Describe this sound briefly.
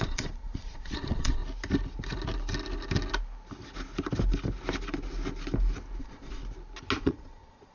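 Cordless drill with a step drill bit boring through the sheet-metal wall of a battery box.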